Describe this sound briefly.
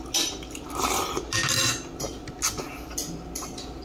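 Metal spoon clinking and scraping against a bowl and plate in a series of short, scattered clicks, with a few brief rustling bursts.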